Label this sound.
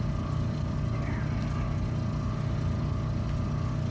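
electric motor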